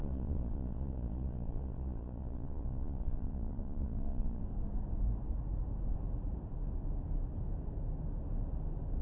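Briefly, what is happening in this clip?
Steady low rumble of a car driving through city traffic: engine, tyre and road noise.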